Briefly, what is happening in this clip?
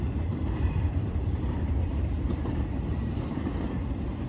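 Union Pacific intermodal freight train passing at close range: a steady rumble of steel wheels with clicks over rail joints.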